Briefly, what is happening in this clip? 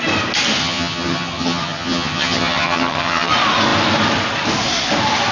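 Live ice hockey play heard from the arena: sharp knocks of sticks, puck and bodies against the boards over the scrape of play.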